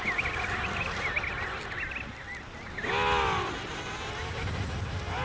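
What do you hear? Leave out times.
Emperor penguins calling: a chorus of short, shrill, wavering calls.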